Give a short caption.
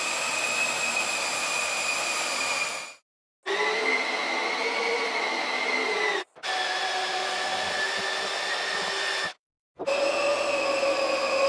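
About nine short sped-up clips of motorised tools, each a steady high whine that cuts off abruptly, with the pitch changing from clip to clip. The first clip is a Makita cordless drill turning the table's elevation reduction gear, which drives the lift through chains, sprockets and screw shafts.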